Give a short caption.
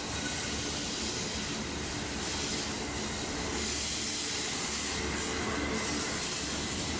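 Union Pacific intermodal freight train rolling past: a steady, unbroken noise of steel wheels on the rails, strong in the high pitches, over a low rumble.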